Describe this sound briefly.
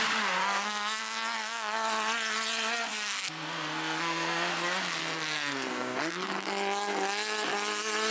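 Off-road rally buggy engines running hard on a gravel stage, the pitch rising and falling with throttle and gear changes.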